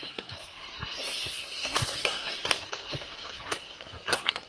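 Aluminium foil crinkling as a foil cooking packet is pressed and folded shut by hand, giving a run of irregular crackles and sharp clicks.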